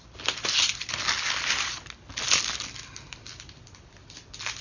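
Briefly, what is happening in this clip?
Small plastic bags of diamond-painting drills crinkling as they are handled, in a few short bursts.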